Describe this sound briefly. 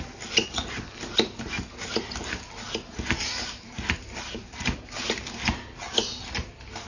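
Staresso Mirage manual espresso maker being hand-pumped while a double shot is pulled.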